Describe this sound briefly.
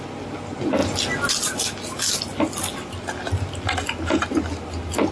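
Close-up eating sounds from people eating chicken feet adobo and crispy chicken skin by hand.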